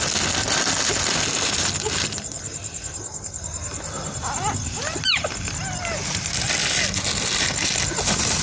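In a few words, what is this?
plastic packet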